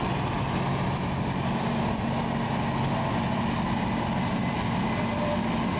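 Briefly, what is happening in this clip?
Heavy diesel engines of a Caterpillar 631E wheel tractor-scraper and a Caterpillar D10N crawler dozer working hard under load as the dozer push-loads the scraper, a loud steady engine drone.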